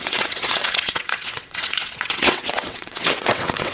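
Panini Adrenalyn XL foil booster pack crinkling and tearing as it is pulled open by hand: a dense run of crackles with a few sharper snaps.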